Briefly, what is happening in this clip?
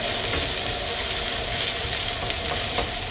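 Spiced lentil patty (Newari bara) sizzling steadily as it fries in oil in a nonstick frying pan.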